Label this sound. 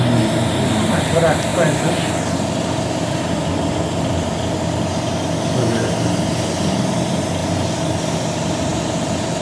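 machine hum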